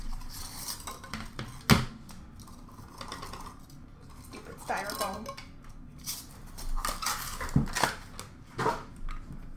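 A cardboard trading-card box and its contents handled over a glass counter: scattered taps, clicks and scrapes as the box is opened, with the sharpest knock about one and a half seconds in.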